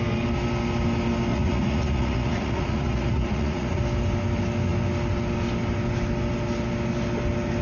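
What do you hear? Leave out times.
An engine running steadily with a constant hum.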